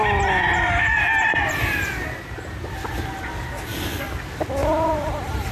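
A gamefowl rooster crowing: one long, loud crow that falls slightly in pitch over about two seconds. A shorter, fainter rooster call follows about four and a half seconds in.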